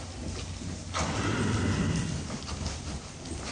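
A horse walking on the sand footing of an indoor arena, its hoofbeats soft, having just come down from canter. A louder noise starts a little over half a second in and lasts about a second and a half.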